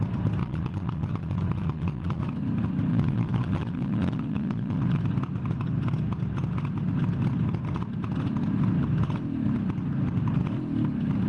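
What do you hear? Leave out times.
1975 Suzuki GT750 liquid-cooled three-cylinder two-stroke engine running, its pitch rising and falling a few times as the throttle is worked.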